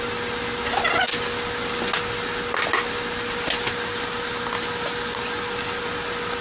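Light handling sounds of a paint pen drawing on MDF pieces on a workbench: a short scrape about half a second in, then a few sharp clicks and taps. A faint steady hum runs underneath.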